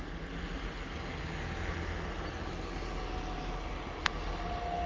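Distant train approaching on the rails: a low, steady rumble. A single sharp click sounds about four seconds in.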